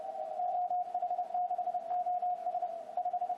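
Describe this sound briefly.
Icom HF transceiver receiving Morse code (CW) on the 40-metre band: several overlapping keyed tones at nearly the same high pitch, with hiss and static crackles.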